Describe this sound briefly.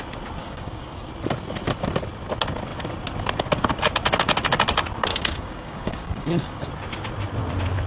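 Clicks and knocks from unbolting and working loose a jet ski's plastic side panel.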